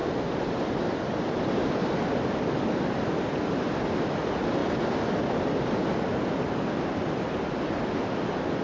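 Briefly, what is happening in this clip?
Ocean surf: waves breaking and washing onto the shore in a steady, unbroken rush.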